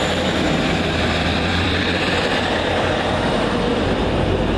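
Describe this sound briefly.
Diesel multiple unit's underfloor diesel engines running with a low, steady drone.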